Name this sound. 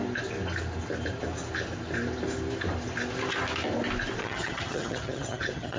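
paper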